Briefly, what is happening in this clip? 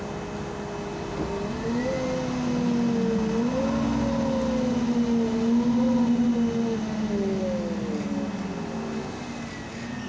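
Inside a MAN Lion's City G articulated CNG bus under way: the MAN E2876 gas engine running with road rumble, and a whine that climbs in pitch and drops back suddenly several times as the ZF Ecolife six-speed automatic gearbox changes up.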